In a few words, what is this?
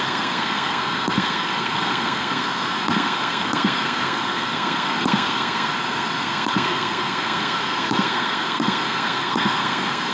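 mouse click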